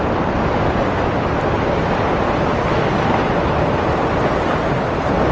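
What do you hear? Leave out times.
Steady rushing of water and wind, with no clear engine note.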